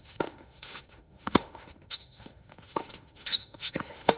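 Tennis ball being hit back and forth in a rally on a hard court: sharp pops of the racket strings striking the ball and of the ball bouncing, about five in all. The loudest come about one and a half seconds in and near the end, when the near player hits a forehand. Quick shoe steps and scuffs on the court surface come between the hits.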